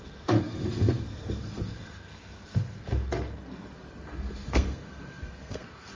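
Refrigerator being handled: steel vessels knocked against and set on its shelves, and its door swung shut. A handful of knocks and thuds, the loudest about four and a half seconds in.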